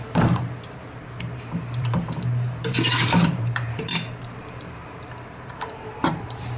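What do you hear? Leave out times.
Steel spoon clinking and scraping against the inside of a metal pressure cooker as pieces of mutton liver, kidney and heart are stirred into a wet green masala paste. The clinks come at irregular moments.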